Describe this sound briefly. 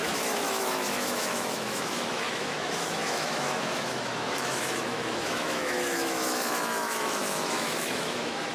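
Several NASCAR stock cars' V8 engines running hard on the circuit, their pitch rising and falling as one car after another passes and works through the corners.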